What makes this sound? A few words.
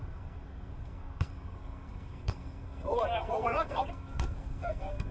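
volleyball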